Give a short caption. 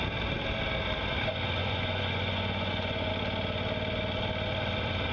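Yamaha XT1200Z Super Ténéré's parallel-twin engine running steadily under way, its pitch rising and falling gently with the throttle, under steady wind noise.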